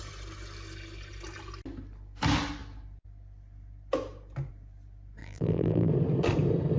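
Water poured from a measuring jug into an electric kettle, followed by a loud knock and a few clicks as the kettle is handled and switched on. Near the end a steady lower rumbling noise with a click, which cuts off suddenly.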